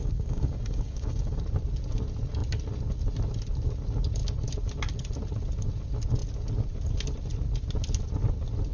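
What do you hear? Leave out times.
Hearth fire crackling, with irregular sharp pops and snaps over a steady low rumble.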